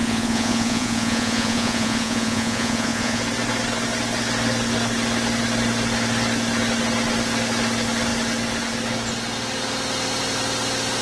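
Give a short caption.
Citroën C6 engine idling steadily, left running to warm up until the thermostat opens after the cooling system has been refilled and bled.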